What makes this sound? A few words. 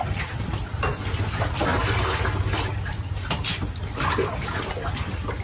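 water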